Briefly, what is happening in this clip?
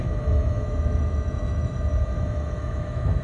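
Locomotive running slowly, heard from inside its cab.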